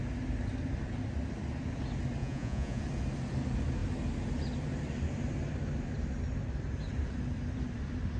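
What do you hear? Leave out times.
Steady low outdoor rumble with a faint constant hum, and a few faint short high chirps scattered through it.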